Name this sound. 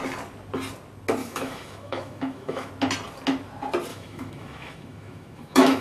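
spatula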